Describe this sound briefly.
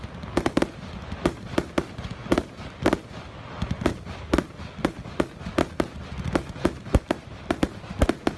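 Professional fireworks display going off.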